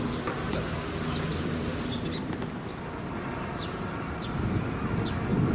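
Small birds chirping in short, high, falling notes, one every second or so, over a steady low outdoor rumble.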